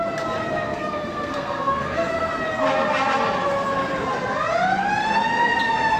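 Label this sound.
siren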